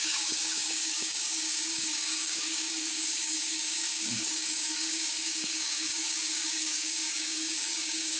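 Bathroom sink tap running with a steady, even hiss of water, under a faint constant hum, with a few soft small ticks.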